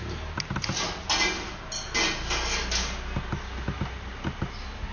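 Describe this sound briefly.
Computer mouse clicking, with other small knocks and handling noises scattered irregularly, over a steady low hum.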